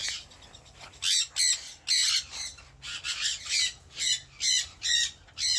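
Parrots squawking: a quick series of about a dozen short, shrill, harsh calls, roughly two a second.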